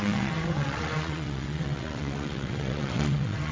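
Dirt bike engines revving under heavy load as the bikes are ridden and pushed through deep mud, the pitch rising and falling.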